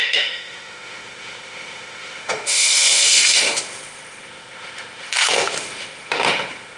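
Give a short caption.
Three quick clicks.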